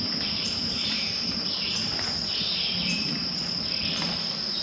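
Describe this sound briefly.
Steady high-pitched insect drone with birds chirping and singing over it in woodland.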